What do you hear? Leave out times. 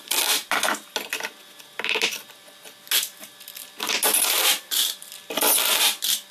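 Hard plastic spacers and steel bar clamps being set against wooden strips on a workbench: irregular light clicks and clacks, gathering into denser rattling bursts several times.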